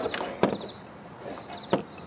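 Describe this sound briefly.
A few sharp knocks and clatter as a metal tube-equipment chassis with wires is handled and turned over.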